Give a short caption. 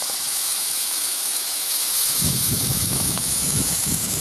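Chicken and red peppers sizzling steadily in a hot frying pan.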